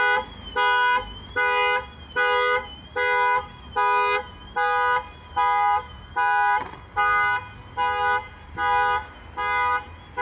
Sound effects > Vehicles
The sound of a car alarm. Recorded in West London on the 6th of September 2025 using a Google Pixel 9a phone. I want to share them with you here.